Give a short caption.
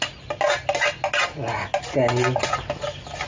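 A metal spoon and pan scraping and clinking against a metal pot while minced meat is stirred, in quick irregular clicks.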